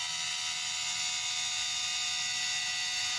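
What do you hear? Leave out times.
9-inch angle grinder running continuously, its disc grinding steel to prepare it for welding.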